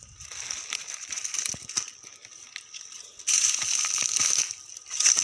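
Footsteps crunching and crackling through dry grass, dead leaves and twigs, loudest in the second half, over a steady high buzz.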